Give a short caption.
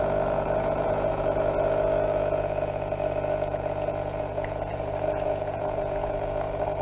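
Coffee machine's pump humming steadily as it brews coffee into a mug in two streams.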